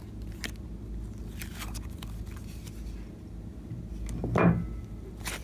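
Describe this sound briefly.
Glossy slime being pressed, stretched and folded by hand, giving many short sticky clicks and air-pocket pops.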